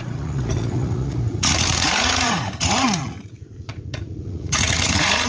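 Pneumatic impact wrench hammering in two short bursts, about two seconds in and again near the end, as it undoes bolts.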